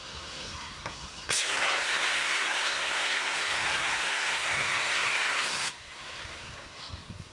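Sandblaster gun firing compressed air and abrasive grit onto a metal moped frame: a loud, harsh hiss that starts abruptly about one and a half seconds in and cuts off sharply some four seconds later, with a fainter hiss before and after.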